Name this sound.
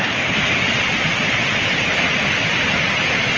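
river weir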